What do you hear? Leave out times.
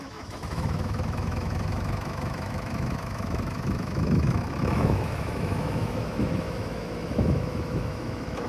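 JCB 3DX backhoe loader's diesel engine running as the backhoe digs and loads soil.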